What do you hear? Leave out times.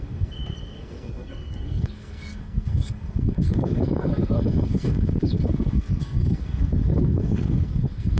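Electric motor and nose propeller of an RQ-11 Raven hand-launched drone running up before launch.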